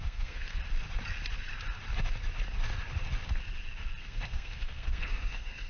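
Mountain bike descending a dirt trail at speed: wind rumbling on the bike-mounted camera's microphone over tyre and drivetrain noise, with scattered small knocks and rattles as the bike goes over bumps.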